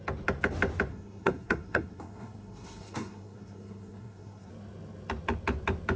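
Wooden spoon knocking against the side of a metal pot while stirring fettuccine in a thick cream sauce, in quick runs of sharp knocks separated by short pauses. A steady low hum runs underneath.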